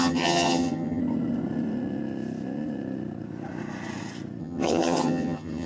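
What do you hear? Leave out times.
Mountain lion (cougar) vocalising.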